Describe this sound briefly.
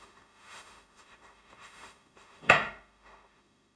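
Light rustling and handling sounds of sewing materials and tools.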